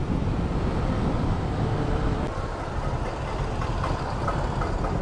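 Kawasaki Ninja 650's parallel-twin engine running under way, heard from the rider's seat through a steady mix of wind and road noise.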